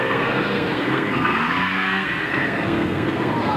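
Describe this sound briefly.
Quad (ATV) engines running, several at once, their pitch rising and falling as the riders throttle up and ease off.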